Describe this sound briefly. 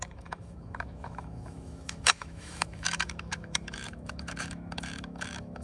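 Savage 64 takedown .22 rifle being handled and worked by hand: scattered sharp metal clicks.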